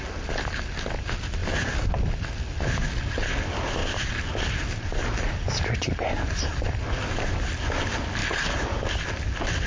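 Footsteps of someone walking on an asphalt road, irregular scuffs and light clicks over a low rumble on the body-worn camera's microphone.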